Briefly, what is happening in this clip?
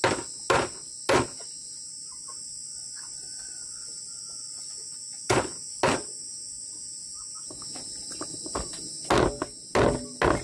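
A large knife chopping a raw chicken into pieces on a wooden chopping block: sharp whacks in bursts of several quick strokes with pauses between. A steady high insect chirring runs behind.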